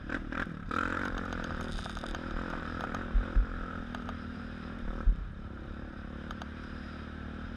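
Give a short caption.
Sport ATV engine running under way off-road, with loose gravel and stones clattering and scraping under the tyres and sharp knocks over bumps.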